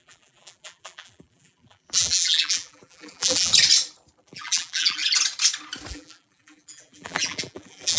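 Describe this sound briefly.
Small beak clicks of budgerigars picking at food.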